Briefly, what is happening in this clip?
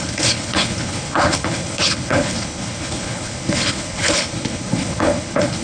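Liver pieces frying in oil in a nonstick frying pan with a steady sizzle.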